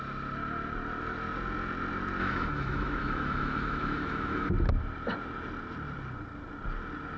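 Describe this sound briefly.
Motorcycle engine running under way.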